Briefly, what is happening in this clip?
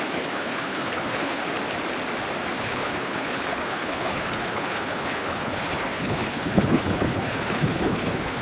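Turbulent Pool, a strongly acidic hot spring, churning across its surface with a steady rushing water sound.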